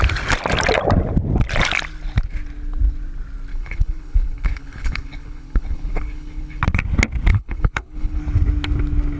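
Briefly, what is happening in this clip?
Yamaha jet ski engine running low and steady, its pitch drifting slightly.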